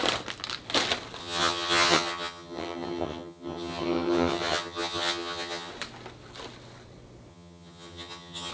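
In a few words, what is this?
chip bag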